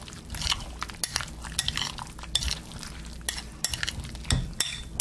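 Metal spoon stirring oil-dressed chopped tomatoes and onion in a glass bowl: a continuous wet mixing noise with irregular clinks of the spoon against the glass.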